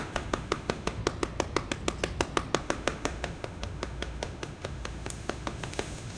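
Bonobo lip-smacking with its lips pressed to the wire mesh close to the microphone: a quick, even run of wet clicks, about six or seven a second, that fades out about five seconds in.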